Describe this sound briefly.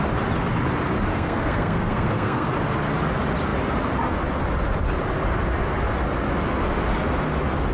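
Steady street traffic: passing cars and other road vehicles make a continuous rumble and hum.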